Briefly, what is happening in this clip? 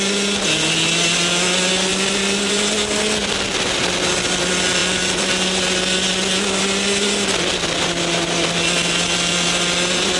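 Rotax DD2 kart's 125cc two-stroke engine heard onboard at racing speed, its pitch dropping sharply as the driver brakes for corners and climbing again under acceleration, several times over.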